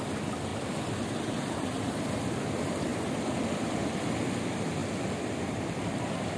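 Large ocean waves surging onto a rocky shore: a steady rushing wash of surf.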